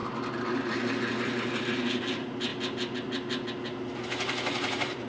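A drill press runs steadily while a Forstner bit bores into wood in short feeds, taking a little and backing off. A rapid rattle comes in twice, around halfway and near the end, as the bit cuts.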